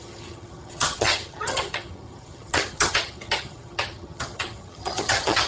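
Air hockey puck and mallets clacking: an irregular run of sharp plastic knocks as the puck is struck and rebounds off the table's rails, coming thick and fast near the end.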